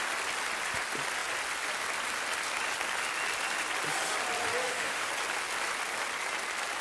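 Large studio audience applauding, a steady wash of clapping.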